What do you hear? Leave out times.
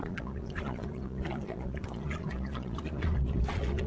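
Small waves lapping and slapping against a boat's hull in short irregular splashes, over a steady low hum. Gusts of wind buffet the microphone now and then.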